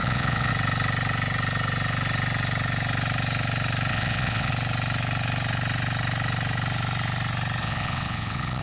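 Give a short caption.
Single-cylinder 173F diesel engine of a walk-behind mini tiller running steadily under load while tilling mud.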